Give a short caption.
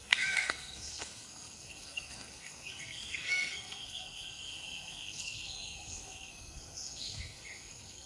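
Malabar grey hornbill calling.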